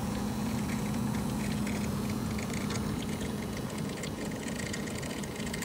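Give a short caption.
Mercedes 350 GD's OM603 turbodiesel straight-six idling steadily, heard close up in the engine bay.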